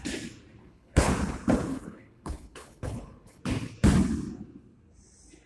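Muay Thai kicks and punches smacking into Thai pads and a belly pad held by a trainer. A string of sharp, echoing smacks, with several coming in quick succession in the middle.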